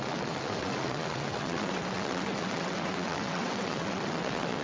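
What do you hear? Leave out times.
Electric motors and propellers of a MikroKopter XY8 coaxial quadcopter (eight rotors) buzzing steadily in flight, the pitch wavering a little as the motors adjust, with wind rushing over the onboard microphone.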